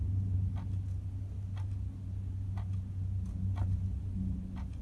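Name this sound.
ticking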